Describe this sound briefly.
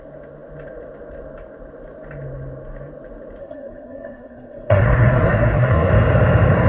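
Steady underwater rumble with a constant droning hum, picked up by a submerged camera.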